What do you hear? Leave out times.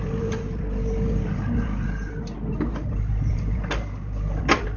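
Sany SY55C mini excavator's diesel engine running steadily as it digs, with a whine that comes and goes and several sharp knocks.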